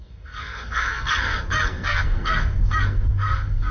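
A bird calling a fast run of about nine loud, harsh calls, roughly three a second, starting about half a second in.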